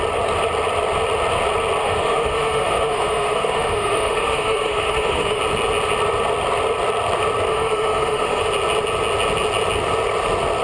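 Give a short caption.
Steady rush of wind and road noise over the microphone of a camera mounted on a road bike moving at speed.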